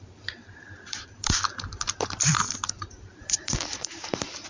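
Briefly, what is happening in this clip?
Handling noise: irregular clicks and knocks with bursts of rustling as the camera is picked up and moved about over the leather jacket.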